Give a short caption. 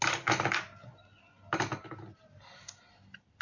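Hands handling a strip of white adhesive tape: short rasping, crinkling handling noises.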